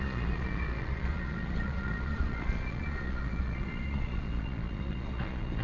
內湖區湖濱里, Taipei City - Sitting in the park
Sitting in the park, Traffic Sound, Construction noise
Binaural recordings